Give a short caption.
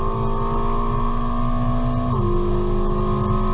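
Ferrari California T's 3.9-litre twin-turbo V8 at full throttle from a standstill, heard from inside the cabin. Its pitch climbs and drops back at each of five upshifts, which come further apart each time. After the last shift the note rises slowly at very high speed while a rushing noise builds.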